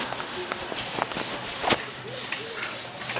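Supermarket background noise: a steady hiss of the shop floor with faint, distant voices and a few short clicks, one sharp click a little past halfway.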